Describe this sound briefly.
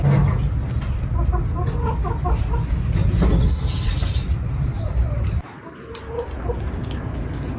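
Hens clucking over a steady low outdoor rumble.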